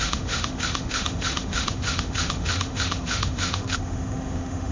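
Sound loop from a donut-eating face-filter game: short crisp strokes in an even rhythm, about four a second, over a low steady hum, with a brief pause near the end before the strokes resume.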